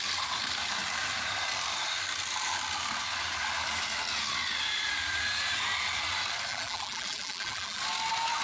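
Battery-powered toy trains running on plastic track: a steady whir from the Thomas engine's small electric motor, with the Lightning McQueen train running at the same time.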